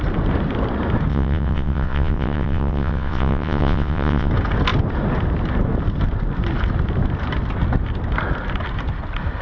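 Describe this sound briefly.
Mountain bike ridden fast over dry dirt singletrack, heard through a GoPro: a dense rush of wind and tyre noise on the microphone, with frequent knocks and rattles from the bike and camera over bumps.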